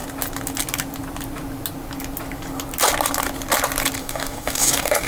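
Crinkling and rustling of Pokémon card pack wrappers being handled, with scattered small clicks and a louder crackle about three seconds in and again near the end. A faint steady hum runs underneath.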